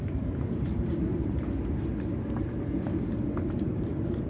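Steady low rumble of a car ferry's machinery heard inside its passenger cabin as it comes in to dock, with a few faint ticks; the passenger thinks the engines have just been shut down.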